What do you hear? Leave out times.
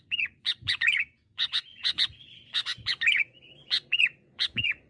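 Sooty-headed bulbul chirping noisily in quick runs of short calls.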